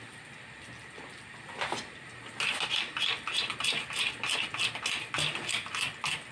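Metal spoon stirring a thick chocolate filling in a ceramic bowl set over a saucepan, clicking and scraping against the bowl in quick repeated strokes, about three or four a second, from about two and a half seconds in. Before that it is quiet apart from a single knock about one and a half seconds in.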